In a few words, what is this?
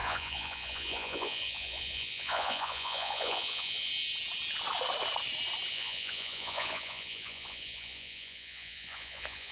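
water splashing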